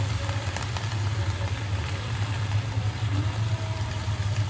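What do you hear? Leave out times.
Red amaranth leaves and their wash water sizzling in a steel pot on a gas burner: a steady frying hiss over a low, steady hum.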